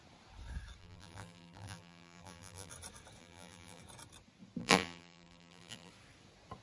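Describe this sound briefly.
Metal screwdriver scraping and tapping against the corroded impeller and housing of a scallop-type air blower.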